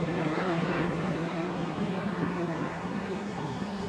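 Boeing 767-300ER's twin jet engines at climb power after takeoff: a steady low rumble that slowly fades as the airliner flies away.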